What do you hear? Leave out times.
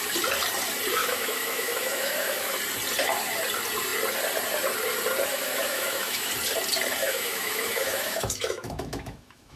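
Bathroom sink tap running cold water that is splashed onto the face to rinse off shaving lather after the final pass.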